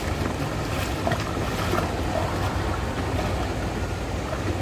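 Water flowing steadily, with a low rumble and a few light clicks or small splashes in the first two seconds.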